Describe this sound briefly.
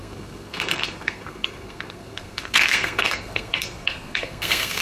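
Plastic food packaging crinkling and crackling as packets are picked up and shown. Scattered crackles come first.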